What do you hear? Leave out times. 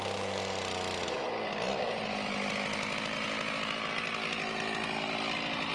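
Gas chainsaw cutting into a large cedar log, trimming it to fit through a sawmill; the engine's pitch rises and falls as the load changes.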